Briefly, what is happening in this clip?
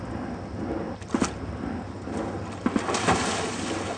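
Layered soundtrack of several overlapping video loops.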